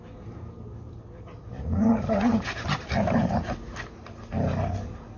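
Hungarian Vizsla and yellow Labrador Retriever play-growling while tugging at a ball between their jaws, in three short bursts about one and a half, two and a half and four and a half seconds in.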